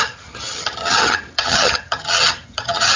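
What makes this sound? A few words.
milling machine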